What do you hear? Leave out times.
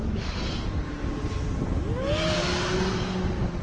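Wind rushing and buffeting over the microphone of a Hurricane swing-arm fairground ride.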